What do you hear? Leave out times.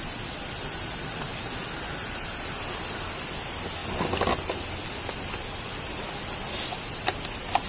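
Steady high-pitched chorus of field insects trilling without pause, a weaker pulsing trill beneath the main one.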